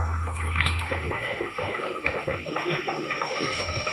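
Pork sinigang soup with taro and greens bubbling at a rolling boil in an open pressure-cooker pot: a busy crackle of popping bubbles. A low hum stops about a second in.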